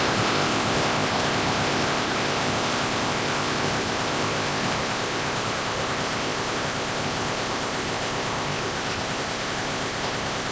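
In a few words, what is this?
water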